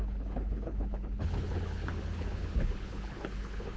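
Heavy rain falling on the car roof, heard from inside the cabin: a dense, steady hiss that comes up about one and a half seconds in, with a few single drops ticking out of it.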